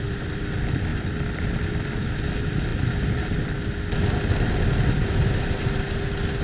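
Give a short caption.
A Sea-Doo personal watercraft's engine runs steadily at speed under a dense rumble, with wind noise on the microphone.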